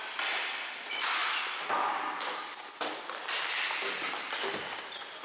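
Ball hockey in play: sticks and the plastic ball clacking and knocking in a run of sharp hits, over steady general game noise.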